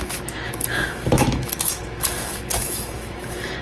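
A few light, separate clicks and taps as metal tweezers and a clear sticker are handled over a paper planner page, the sharpest click about one and a half seconds in.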